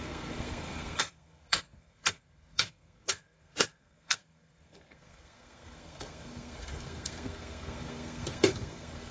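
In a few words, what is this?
hammer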